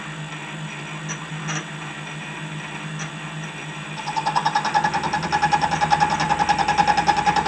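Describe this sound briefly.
WM210V lathe spindle turning at about 150 rpm on power feed, with a steady hum.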